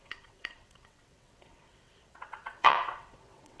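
Small glass prep bowls and a large glass mixing bowl clinking and tapping as chopped scallions are tipped in: a few light ticks early on, a cluster of taps about two and a half seconds in, then a louder knock just before three seconds.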